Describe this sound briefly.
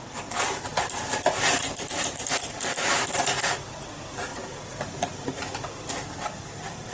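Two-button ball mouse for the Amiga being moved about and clicked on a hard surface: two spells of dense, rapid rattling clicks.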